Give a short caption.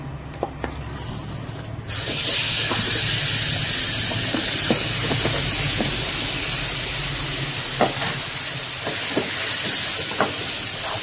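Curry powder frying in hot oil in a nonstick pan.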